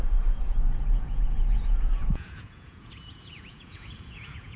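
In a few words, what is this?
wind and birds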